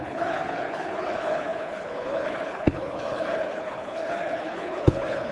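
Three steel-tipped darts striking a Unicorn bristle dartboard, one about every two and a half seconds, each a short sharp thud, over the steady murmur of an arena crowd.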